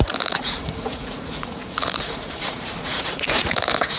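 White-faced capuchin monkey close to the microphone giving three short, very high-pitched chirps, each made of rapid clicks, the last one the loudest.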